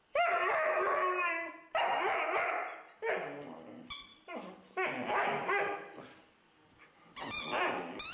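Irish wolfhound puppy howling in a series of about six drawn-out, pitched yowls with short breaks between them, several sliding down in pitch.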